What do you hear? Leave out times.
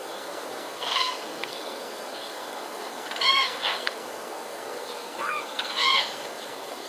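Birds calling.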